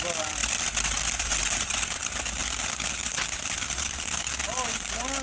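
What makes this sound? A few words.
firework fountain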